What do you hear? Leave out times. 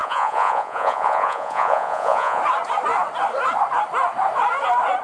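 A pack of boar-hunting dogs yelping and baying, many voices overlapping without a break.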